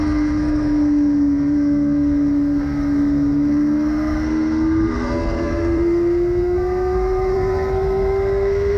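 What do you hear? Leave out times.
A Yamaha R6's inline-four engine heard from an onboard camera over wind rumble.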